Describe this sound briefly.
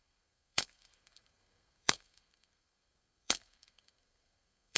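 Crosman 357 CO2 air revolver with a 6-inch rifled barrel firing a string of shots.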